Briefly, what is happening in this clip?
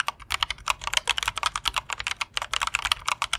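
Continuous typing on a Keychron K1 v4 low-profile mechanical keyboard with Gateron low-profile brown tactile switches.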